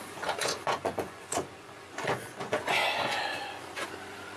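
Metal hand tools clinking and knocking as they are hung back on pegboard hooks: a run of sharp clicks over the first three seconds, then a short scraping rustle.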